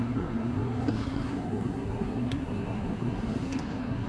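Steady low hum of a running Yoder pellet grill, with a few faint clicks and scrapes of metal spatulas lifting food off its griddle.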